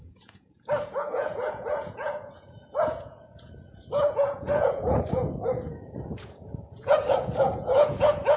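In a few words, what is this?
dog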